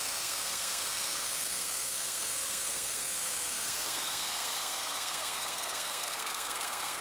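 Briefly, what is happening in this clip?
Jiangdong PowerWise 3500 generator's small single-cylinder engine running steadily, now keeping going after its carburetor was replaced.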